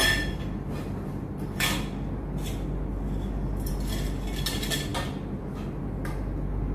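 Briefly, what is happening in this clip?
Metal tubes of a wardrobe-closet frame clinking and knocking against one another as they are handled and fitted together: a handful of sharp clinks.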